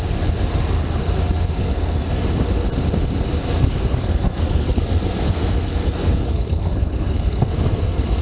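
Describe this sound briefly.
Toyota HJ61 Land Cruiser driving, a steady low rumble of engine and road noise.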